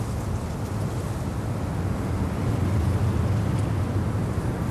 Contención Island Day 35 inner west - Walking to the sounds of Contención Island Day 35 Monday February 8th
The Poplars
East wind
blowing snow
what is traffic noise
what is the wind
A tracery of dead ivy
laces the tree trunks
The wall pillar
leans out at an angle
8 February 2021, 09:21